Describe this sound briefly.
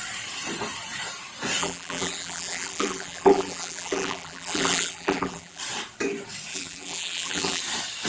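Chopped tomatoes, onion and garlic sizzling in oil in a stainless steel frying pan. A wooden spatula scrapes and knocks against the pan again and again as they are stirred.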